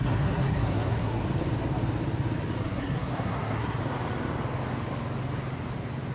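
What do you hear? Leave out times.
Steady low hum of a motor vehicle engine running, slowly fading.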